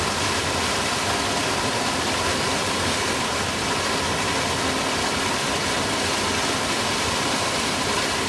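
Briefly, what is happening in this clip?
Steady rushing water, an even noise that does not change.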